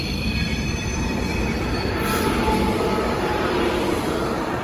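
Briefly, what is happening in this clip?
Deutsche Bahn ICE 1 high-speed train running out of the station, a loud rumble with several high wheel squeals.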